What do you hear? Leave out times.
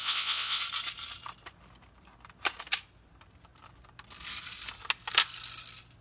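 Airsoft gun firing on full auto.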